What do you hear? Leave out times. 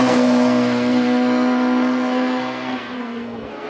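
Ford Escort Mk2 race car's 2.0-litre naturally aspirated 16-valve inline-four with individual throttle bodies, screaming at high revs under full throttle.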